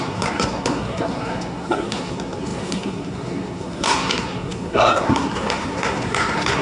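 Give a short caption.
Badminton match play: many sharp, irregular knocks of racket strikes on the shuttlecock and footfalls on the court, with voices over them.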